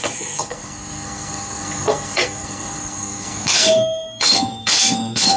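Electromechanical pinball machine scoring: a few light relay clicks, then from about three and a half seconds in its chime bells ring five times, roughly twice a second, each strike ringing on as the score reels step up. This is the sign that the game is scoring points again.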